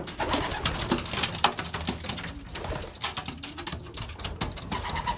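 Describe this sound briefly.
Racing pigeons cooing in a wooden loft.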